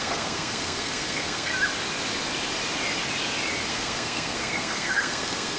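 Woodland ambience: a steady background hiss, with short bird chirps about two seconds in and again about five seconds in.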